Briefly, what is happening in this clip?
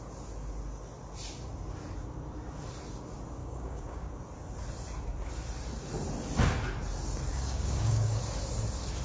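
Hands rubbing and smoothing a rolled-out sheet of sugar paste on a silicone mat: faint, soft brushing and rubbing.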